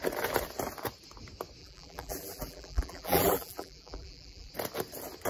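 Shoes crunching and scraping on gravel as a person steps and pivots, a run of small crunches with one louder scrape about three and a half seconds in.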